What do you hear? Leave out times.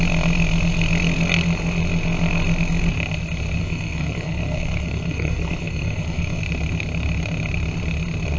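Piper PA-23 Apache's piston engines and propellers running at low power on the ground, a steady drone.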